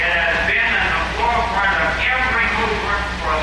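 Indistinct speech over a steady low electrical hum in the recording.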